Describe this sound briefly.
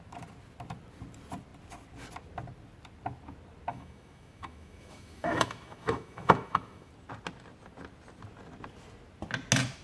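Scattered small clicks and scrapes of a screwdriver and fingers working wires into the screw terminals of a 3D printer's power supply.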